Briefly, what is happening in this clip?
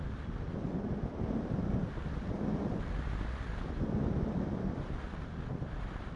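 Motor-driven propeller of a radio-controlled ASW28 model sailplane, heard from on board, running with a steady hum.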